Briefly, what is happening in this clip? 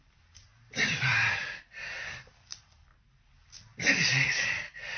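A man breathing hard through ab roller reps.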